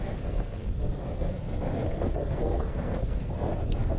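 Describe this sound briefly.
Heavy wind buffeting on the microphone of a camera carried on a mountain bike riding fast, with tyre roar and frequent short knocks and rattles from the bike over the rough trail.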